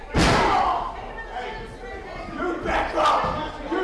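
A wrestler's body slams down onto the ring with one loud bang about a third of a second in. The crowd shouts and yells in reaction, swelling again near the end.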